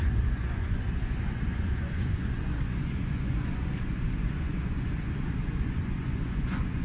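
Steady low rumble of a boat's engine heard from on deck while under way, mixed with wind and water noise.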